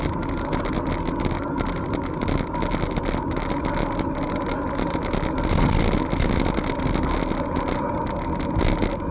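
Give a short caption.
Bicycle rolling along a trail: wind on the microphone and steady tyre and frame noise, with many small rattling clicks throughout and two heavier thumps late on.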